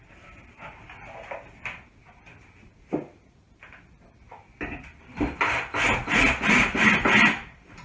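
Cordless drill running in a series of short surges, about three a second, for about two and a half seconds, with a few scattered knocks before and after.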